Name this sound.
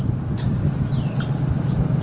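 vehicle engine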